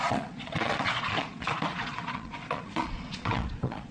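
Handling noise at a bathroom counter: a series of short clicks, taps and rustles as a cardboard pregnancy-test box and small items are picked up and moved.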